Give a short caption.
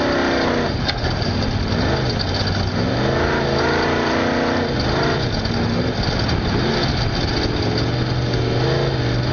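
Off-road race car engine running hard at speed on a dirt track, its revs rising and falling again and again over a steady rush of wind and road noise, heard from on board the car.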